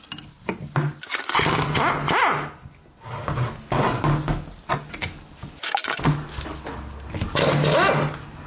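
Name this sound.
impact wrench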